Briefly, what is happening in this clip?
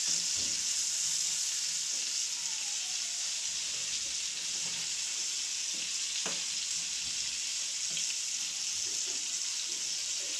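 Chicken pieces frying in hot oil in a pan, a steady high sizzle. A few knocks and scrapes of a spatula against the pan as the pieces are turned.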